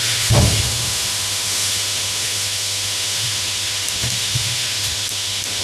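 A single dull thump about half a second in, over a steady hiss and a low hum, with a few faint light clicks near the end.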